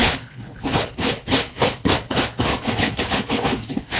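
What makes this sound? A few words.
shoe brush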